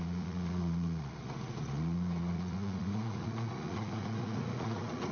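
Off-road buggy engine working through deep muddy water, its revs dropping about a second in and then climbing again and holding, over the hiss of splashing water.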